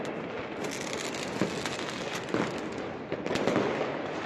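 Many fireworks going off across a city at once: a dense, continuous crackle packed with pops and scattered louder bangs.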